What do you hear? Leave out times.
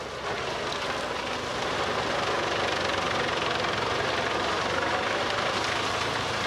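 Bruks 1006 ST drum chipper, powered by its own 720 hp engine, running loud while chipping forest waste: a steady engine drone under a continuous grinding rush that eases briefly a few times.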